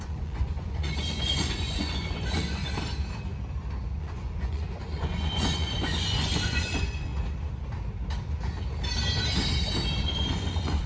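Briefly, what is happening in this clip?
Freight train of hopper and tank cars rolling slowly past: a steady low rumble of wheels on rail.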